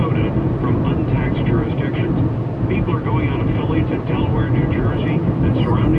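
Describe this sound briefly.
Steady low drone of a car driving, heard from inside the cabin, with indistinct speech going on over it.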